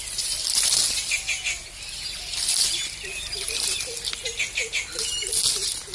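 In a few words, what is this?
leaves rustling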